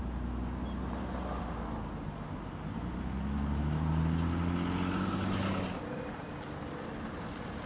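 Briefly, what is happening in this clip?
Engine noise over a steady low hum.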